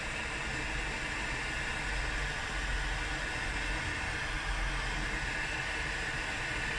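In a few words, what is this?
heat gun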